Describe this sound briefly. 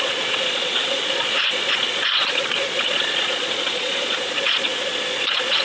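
Underwater audio from a GoFish camera towed behind a trolling boat: a steady faint hum over a hiss.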